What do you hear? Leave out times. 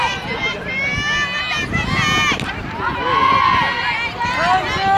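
Several high-pitched young voices shouting and calling out over one another, like softball players' chatter and cheers from the field and the dugouts, with words not made out.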